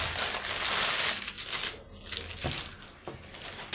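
Clear plastic garment packaging crinkling as a new kurti is pulled out of it, loudest about a second in, then dying down to lighter rustles.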